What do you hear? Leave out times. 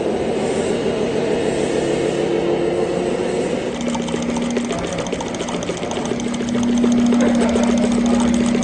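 Radio-controlled model vehicle running with a steady, pulsing engine-like sound.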